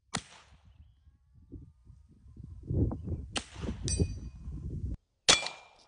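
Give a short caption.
Three shots from a BinTac (AEA) S45 semi-auto .45-calibre big-bore air rifle, each a sharp crack.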